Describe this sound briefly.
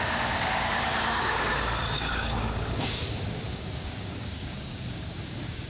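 Vintage double-decker bus's engine approaching and passing close by.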